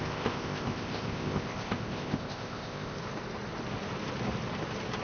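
Heavy rain falling steadily on a car and the street around it, with the odd sharper drop hitting.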